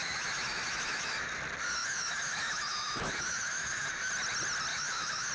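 Radio-controlled dirt late model car running laps, its motor and gears giving a loud high whine that rises and falls with the throttle, picked up by a camera on board the car.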